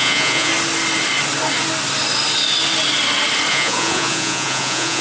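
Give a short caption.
Pencil scratching marking lines along rough wood, with light taps of a square set down on the boards, over a steady hiss and low hum.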